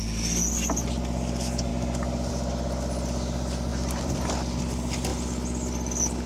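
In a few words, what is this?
boat engine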